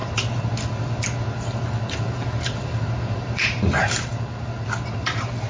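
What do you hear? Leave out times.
Close-up eating mouth sounds: wet lip smacks and chewing clicks scattered throughout.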